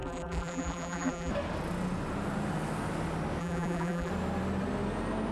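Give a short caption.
City street traffic: a steady noise of passing cars and buses.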